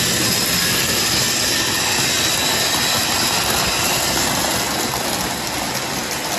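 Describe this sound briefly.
Several Märklin H0 model trains running at once: a steady whirr of their small electric motors and wheels rolling on the track.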